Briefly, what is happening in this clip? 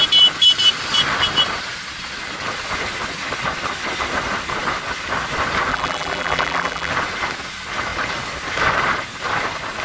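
Riding in a vehicle along a highway: steady wind and road noise.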